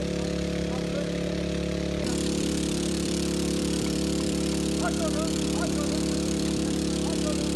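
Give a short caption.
Small engine-driven water pump running steadily, pumping floodwater out of flooded basements. Voices are faint in the background.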